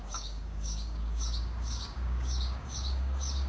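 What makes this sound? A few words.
bird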